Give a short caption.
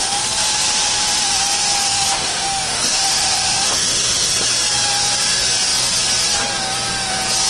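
Small air-powered buffer with a foam pad polishing urethane clear coat with a heavy-cut compound: a steady thin whine over a strong air hiss. The sound dips briefly a few times as the pad moves over the panel.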